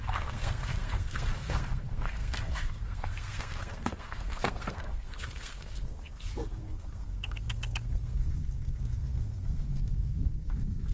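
Splashing and sloshing of hands groping through shallow muddy water to catch fish, with scattered sharp splashes and crackles over a steady low rumble of wind on the microphone.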